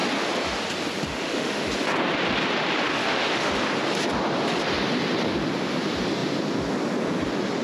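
Surf breaking and washing up a sandy beach, loud and continuous, mixed with wind buffeting the microphone. It cuts off abruptly just before the end.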